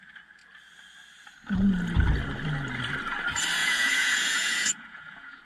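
Scuba diver's breath through the regulator underwater: a loud rush of exhaled bubbles with a low, falling rumble for about three seconds, joined by a sharp hiss near the end, then cutting off suddenly.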